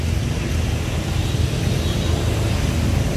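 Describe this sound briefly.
Outdoor background noise.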